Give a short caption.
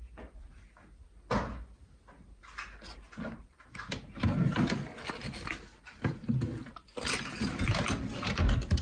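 Plastic vacuum-cleaner attachments being handled.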